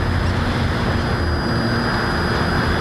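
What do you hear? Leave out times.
Onboard sound of a Parkzone Sport Cub RC airplane's electric motor and propeller running in flight, a steady buzz with a thin high whine over a rush of wind noise.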